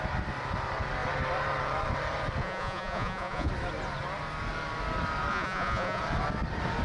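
Wind rumbling on the microphone over a background murmur of people's voices.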